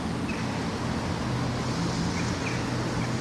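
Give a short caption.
Steady outdoor background noise, a low hum under an even hiss.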